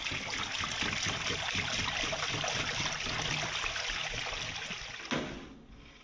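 Water from a hose pouring and splashing into the water tray of a CNC plasma table, between its steel slats. It stops abruptly near the end, leaving quiet room sound.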